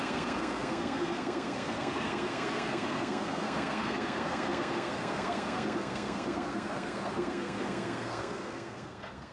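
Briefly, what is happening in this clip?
Ten-car Korail Line 4 electric commuter train passing close by, a loud steady rumble of wheels on rails.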